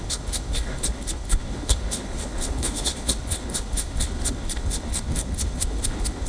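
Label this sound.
makeup brush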